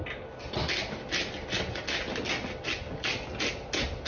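A steady run of sharp clicking taps, about three a second, from kitchen food preparation at a countertop.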